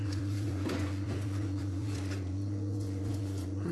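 A steady low hum with a faint click about half a second in.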